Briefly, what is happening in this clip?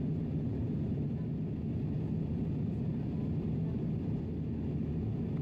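Steady low rumble of an Airbus A320's engines and rushing air heard from inside the passenger cabin in flight.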